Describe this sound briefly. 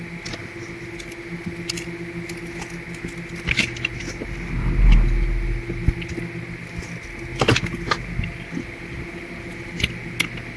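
Irregular small clicks, taps and light metallic rattles from hands handling a potentiometer and its circuit board, with a faint steady hum underneath.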